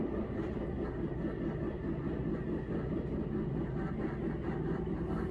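Keihan 5000 series electric train running, heard from inside the passenger car: a steady rumble of wheels and running gear with a steady hum over it.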